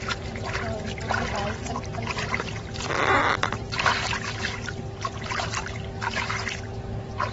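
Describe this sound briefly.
Hands splashing and squelching through shallow muddy water, faint, in scattered small splashes.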